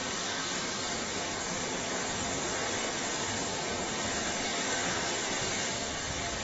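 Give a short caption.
Water running hard from a tap into a sink.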